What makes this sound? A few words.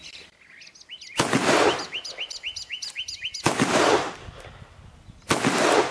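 pepperbox revolver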